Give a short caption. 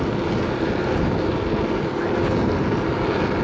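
Steady rolling noise of a BMX bike ridden over wet asphalt: tyre hiss mixed with wind rushing over the microphone, with a faint low hum underneath.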